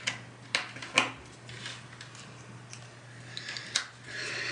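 Plastic Pintoo jigsaw puzzle pieces being pressed back into place in an assembled section: a handful of sharp clicks with softer rubbing of plastic between them.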